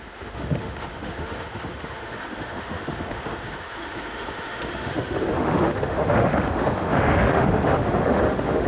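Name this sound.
bicycle riding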